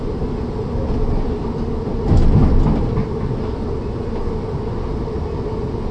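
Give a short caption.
Inside a British Rail Class 317 electric multiple unit with nose-suspended traction motors, running in towards a station stop: a steady rumble and hum.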